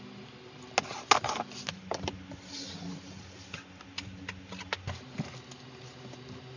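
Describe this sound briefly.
Scattered small metallic clicks and clinks as a strap's metal fitting and a sewing needle are handled during hand-stitching on a cutting mat, over a low steady hum.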